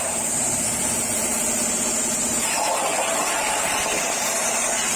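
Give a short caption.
CNC plasma cutter torch cutting steel plate: a loud, steady high hiss of the plasma arc over a rougher rushing noise.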